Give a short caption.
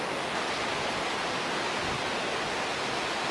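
Nachi Falls, a tall single-drop waterfall, pouring into its rocky stream bed: a steady, even rush of falling and tumbling water with no let-up.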